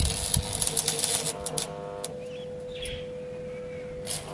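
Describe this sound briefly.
Electric arc welder crackling and sputtering as a bead is laid on steel, in two runs.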